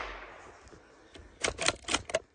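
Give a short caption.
A single gunshot from a hunting gun, loud and sudden, with a long echoing decay.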